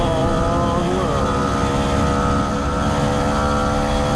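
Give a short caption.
The small 49cc engine of a Motoped motorized bicycle runs at a steady cruising speed as the bike rides along a road. Its drone holds an even pitch, over a low rumble.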